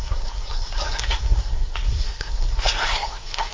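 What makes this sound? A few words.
mud sloshing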